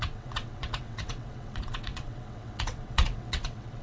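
Computer keyboard keys being pressed: quiet, irregular single clicks spaced out, a few each second.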